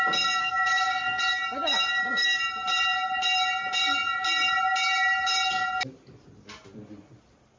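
Temple bell rung continuously, struck about twice a second, its ringing tones carrying steadily until it stops abruptly about six seconds in.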